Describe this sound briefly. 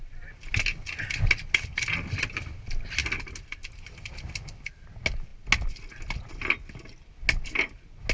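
A freshly caught saithe flapping and being handled over an aluminium checker-plate boat deck while it is unhooked: a scattered run of sharp knocks and slaps.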